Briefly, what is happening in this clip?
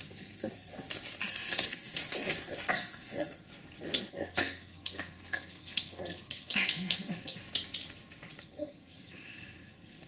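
Squeaker in a plush cow dog toy squeaking several times as a Chihuahua chews and carries it, with scattered rustles and clicks in between.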